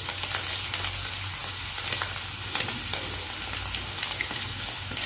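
Egg and dried-prawn curry sizzling steadily as it fries in a kadai, with a steel spatula scraping and tapping the pan now and then as it is stirred. The dry curry is almost done.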